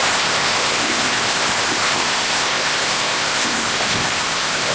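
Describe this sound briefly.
Steady rain, an even hiss with scattered individual drop ticks.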